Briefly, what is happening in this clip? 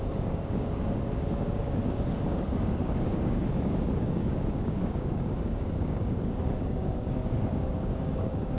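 Heavy wind buffeting on a helmet-mounted microphone at road speed, with the 2013 Triumph Tiger 800's three-cylinder engine faintly underneath, its pitch rising slowly as the bike pulls.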